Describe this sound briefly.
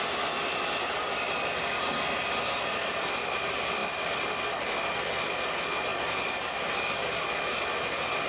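Electric hand mixer running steadily, its beaters whipping boiled potatoes in a glass mixing bowl, with a constant high motor whine.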